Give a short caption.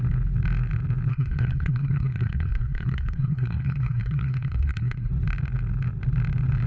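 Steady wind rush and tyre rumble of a road bicycle ridden fast on rough asphalt, heard through a bike-mounted action camera's microphone; mostly a deep, even rumble.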